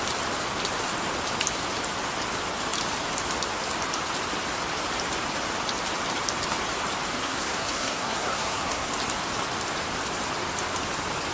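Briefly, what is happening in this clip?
Steady rain falling: an even, continuous hiss with scattered sharp ticks of single drops striking.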